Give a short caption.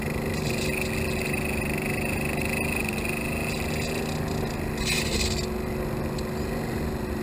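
Radio-controlled canoe's small electric drive motor running at a steady speed, a buzzing hum.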